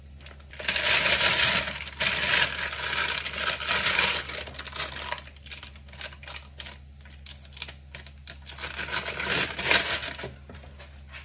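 Disposable plastic piping bag crinkling and rustling as a plastic coupler and metal tip are pushed into it, with a run of small plastic clicks in the second half as the coupler ring is screwed on.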